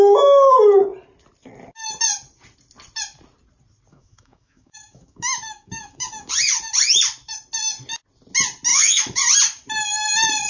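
A dog howling, one long held note that rises and then falls away about a second in. After that, a rubber chicken squeaky toy squeals in irregular bursts as the dog chews it.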